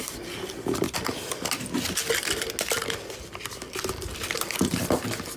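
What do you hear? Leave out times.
Clear plastic transfer tape crinkling and crackling as hands press and smooth a vinyl decal onto a plastic cup.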